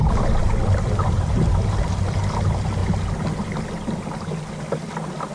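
Kayak under way on a Torqeedo Travel 1103 electric outboard: water rushing along the hull over a steady low motor hum. The hum drops away about two-thirds of the way through.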